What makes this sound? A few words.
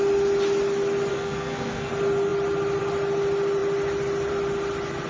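CNC router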